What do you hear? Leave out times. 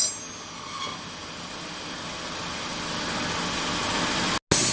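JZ-2.2 automatic mortise lock combination machine cutting brass bar stock: a loud, hissing whine of cutters in the metal with high steady tones.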